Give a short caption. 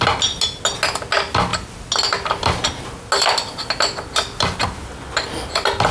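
Irregular metallic clicks and clinks, some ringing briefly: a wrench working the nut that is welded onto a broken muffler screw, backing the screw out of a chainsaw cylinder.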